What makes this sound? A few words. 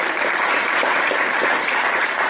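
applause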